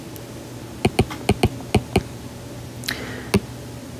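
Apple Pencil tip tapping on an iPad's glass screen: a quick run of about eight light taps, then a single tap near the end.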